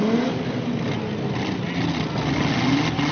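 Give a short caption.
Demolition derby vehicles' engines revving.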